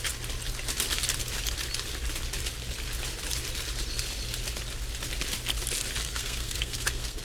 Green Ln, Malton, UK - falling sycamore leaves ...
falling sycamore leaves ... parabolic ... very cold and still morning ... the dessicated leaves falling in almost a torrent ... bird calls ... pheasant ... great tit ... blue tit ... blackbird ... chaffinch ... crow ... background noise ...
Yorkshire and the Humber, England, United Kingdom, 19 November 2019, ~10:00